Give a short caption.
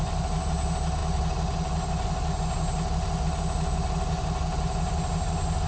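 Diesel engine of a 2017 MCI D4500CT coach, a Cummins ISX12 inline-six, running at a steady, unchanging speed: a low even rumble with a faint steady hum above it.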